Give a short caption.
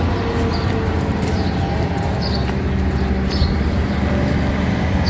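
Small birds chirping again and again.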